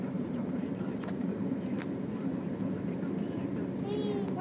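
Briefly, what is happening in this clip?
Steady low road and engine rumble of a car driving, heard from inside the cabin.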